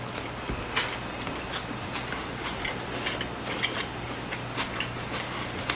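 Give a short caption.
Two people biting into and chewing plant-based burgers: faint, irregular mouth clicks and smacks.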